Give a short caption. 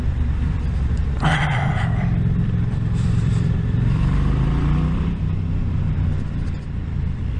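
Yamaha motorcycle engine running while riding through town.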